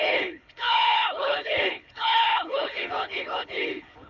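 A team of young boys shouting their team cheer in unison from a huddle: three or four shouted phrases, each held and then dropping in pitch at its end.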